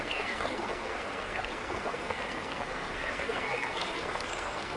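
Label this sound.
stream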